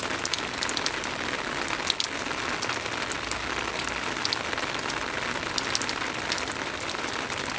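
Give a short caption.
Steady rain falling on a wet wooden deck and splashing into shallow puddles on the boards: a constant hiss with many sharp single drop ticks scattered through it.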